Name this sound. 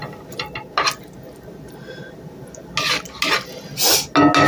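dishes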